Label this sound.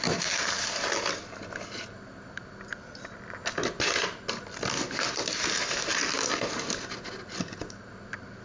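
paper bag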